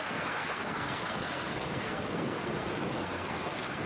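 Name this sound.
wind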